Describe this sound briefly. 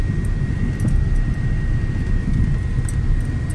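Car driving along, heard from inside the cabin: a steady low engine and road rumble, with a thin steady high-pitched whine above it.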